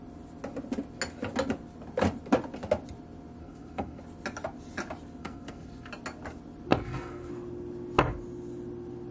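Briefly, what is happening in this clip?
Light clinks and knocks of kitchen containers being handled and set down: a ceramic butter dish, its bamboo lid and a metal spreader knife.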